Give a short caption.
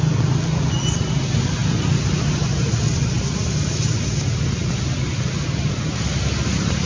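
Steady low outdoor rumble with a hiss over it, unbroken throughout.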